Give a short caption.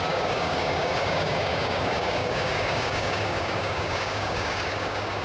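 A diesel-hauled passenger train passing close by.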